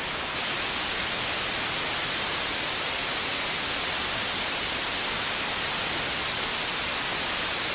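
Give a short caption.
Loud, steady static hiss, even and unchanging, brightest in the treble, with no speech or other sound through it.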